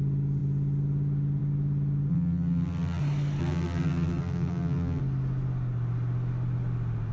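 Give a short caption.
Pickup truck driving, heard inside the cab: steady road and engine rumble.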